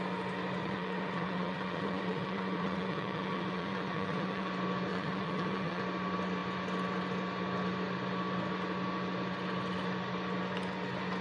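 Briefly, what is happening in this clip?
Metal lathe running steadily with a constant hum while a sharp tool turns and peels a carrot held between chuck and tailstock at low speed.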